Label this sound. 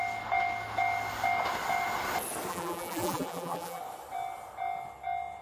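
level crossing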